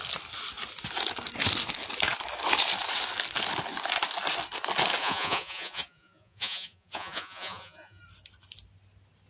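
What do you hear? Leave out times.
Kraft-paper courier mailer being torn open and handled by hand.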